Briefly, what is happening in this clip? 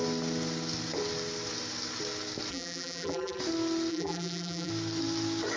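Potato chunks and masala sizzling in an oiled pan.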